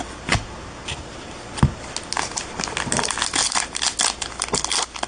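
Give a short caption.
2016-17 O-Pee-Chee hockey cards being handled and flipped one by one: soft slides of card stock with occasional sharp taps.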